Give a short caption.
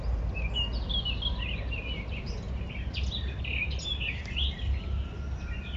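Several small birds singing and chirping, with many quick overlapping calls, over a steady low rumble.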